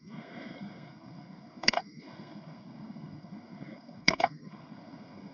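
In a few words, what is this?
computer mouse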